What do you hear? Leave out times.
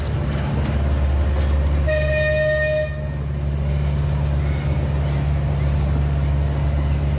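Diesel engine of a one-third-scale miniature railway locomotive running steadily as it hauls the carriages.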